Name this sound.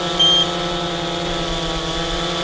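drone controller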